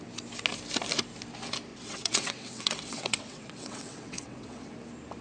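Sheets of paper rustling and crackling as they are handled on a desk, a quick run of sharp crinkles in the first half that then trails off, over a faint steady hum.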